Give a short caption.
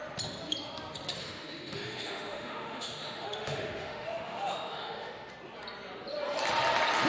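Gymnasium sound of a basketball game in play: indistinct voices from players and crowd echoing in the hall, with a basketball bouncing on the hardwood floor and scattered sharp knocks.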